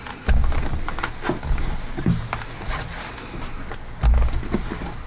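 Dull thumps as a household iron is set down and pressed onto cotton fabric on a padded pressing mat, three times about two seconds apart, with small clicks and faint creaks between.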